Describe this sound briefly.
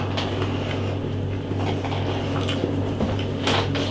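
Someone chewing a crunchy chocolate, nut and toffee bar close to the microphone: irregular soft crunches and crackles, spaced unevenly.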